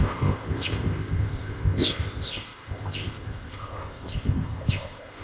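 Small birds chirping: short, high, falling chirps repeated every half second to a second, faint over low background noise.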